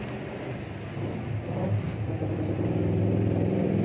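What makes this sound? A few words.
vehicle engine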